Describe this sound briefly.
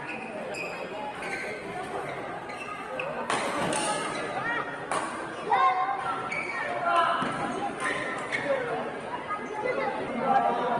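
Badminton rally in a large hall: rackets striking the shuttlecock with sharp hits at irregular intervals, under the voices of people around the court.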